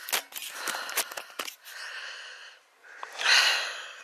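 Breathing of the person holding the camera, close to the microphone: about three breaths that swell and fade, the last the loudest, with a few sharp clicks of handling noise in between.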